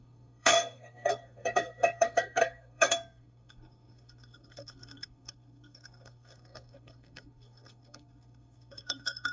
Sound effects > Objects / House appliances
Glass Scratching Sounds
Scratching a tall fancy (not a wine glass) glass cup sounds 0:00 Scratching the glass with my nails 0:07 I put the glass on my wooden tv stand 0:08 I rub the glass against my wooden tv stand 0:13 I rub the glass against a vase on my tv stand 0:17 Scratching the glass with my nails 0:23 ending the recording (sounds like a camera shot?) Original
scratching-glass, scratchingglass, glass-scratching